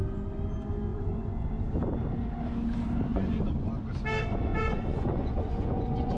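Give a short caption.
Cabin noise of a small passenger vehicle driving in city traffic.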